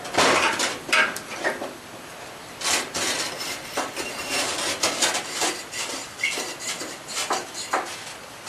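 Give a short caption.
Tools and a soft insulating firebrick being handled on a steel work table: knocks as things are set down.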